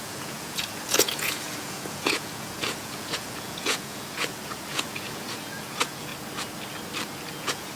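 Close-miked chewing of a crisp raw vegetable: irregular crunches and mouth clicks, the loudest about one and a half and two and a half seconds in.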